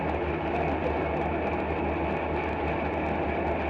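Large vertical band saw running and cutting through a wooden plank fed by hand: a loud, steady machine noise over a constant low motor hum.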